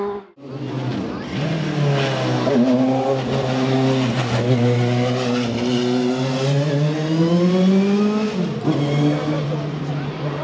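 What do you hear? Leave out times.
Dallara F301 Formula 3 car's engine at full throttle, repeatedly climbing in pitch and dropping back as it shifts up through the gears.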